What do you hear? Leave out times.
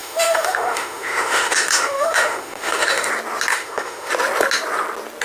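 Knife cutting through a green brinjal (eggplant) and tapping on a wooden chopping board: a series of sharp, irregularly spaced clicks and knocks.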